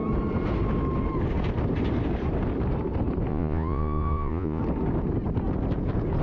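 Wind buffeting the on-ride camera's microphone as the Boosterbike motorbike coaster train runs along its track, with the ride's running noise underneath. Twice a high held tone rises over the noise, the second about four seconds in.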